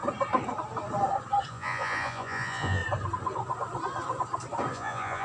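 Chickens clucking and calling, with a rooster crowing partway through.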